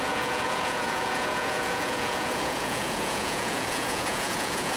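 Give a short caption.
A GE ES44AH diesel locomotive's Nathan K5HLL five-chime air horn sounds several blasts as the train passes.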